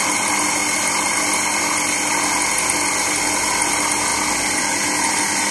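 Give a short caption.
Sherline mini lathe driven by a windscreen wiper motor, running steadily with a constant whine while the tool takes a turning cut along a metal bar.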